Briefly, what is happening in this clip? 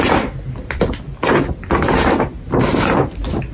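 A sheet of printer paper handled and folded by hand, rustling and sliding in a string of short swishes and scrapes as a flap is aligned and creased.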